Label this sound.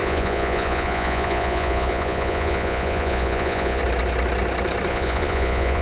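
truck engine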